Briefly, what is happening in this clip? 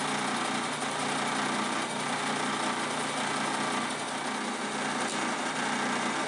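Drill press running with a 5/8-inch bit boring through-holes in a maple blank: a steady motor hum under the noise of the bit cutting wood.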